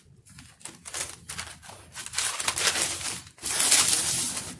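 Parchment paper and UHMWPE fabric sheets rustling and crinkling as they are handled and smoothed by hand, in short scattered rustles, then a longer, louder crinkle starting about three and a half seconds in.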